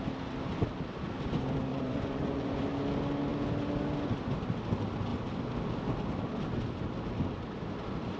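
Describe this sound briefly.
Mazda MX-5 NC roadster with a BBR GTi Super 185 upgrade, its four-cylinder engine running on the road.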